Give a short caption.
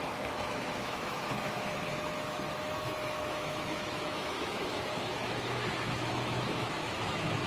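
HO-scale model trains running on the layout: a steady rumble and rattle of metal wheels on the track, with a faint steady motor whine.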